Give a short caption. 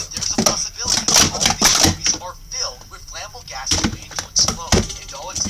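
Plastic sport-stacking cups rapidly stacked and unstacked in a 3-6-3 stack on a stack mat.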